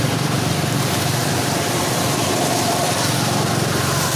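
Steady outdoor background noise: a low rumble with a fainter hiss above it, unbroken and even.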